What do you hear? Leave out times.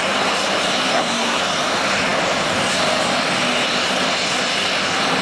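Aircraft turbine engines running steadily at idle: a loud, even rush with a thin high whine over it.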